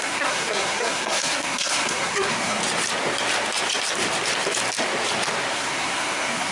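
Fingertips rubbing and brushing over a waxed panel, burnishing gold leaf flakes: a run of small, irregular scratchy clicks that dies away about five and a half seconds in.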